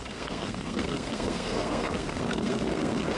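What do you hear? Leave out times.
Hurricane-driven surf breaking on the shore and surging against a wooden seawall, with strong wind buffeting the microphone.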